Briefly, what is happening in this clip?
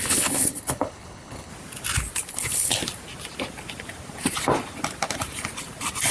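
Close-up handling noise of leather being folded, pressed and rubbed by hands around a feather fan's handle. Irregular small scuffs, rubs and taps.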